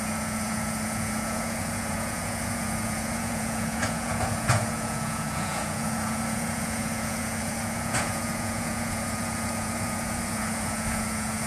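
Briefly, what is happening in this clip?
Hitachi hydraulic excavator's diesel engine running steadily under work, with a hum and a higher whine that comes and goes. A few sharp knocks or cracks sound over it.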